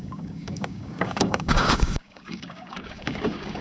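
Water lapping and splashing against the hull of a Hobie Adventure Island sailing kayak, with small irregular splashes; the sound cuts off sharply about two seconds in, then similar water noise resumes.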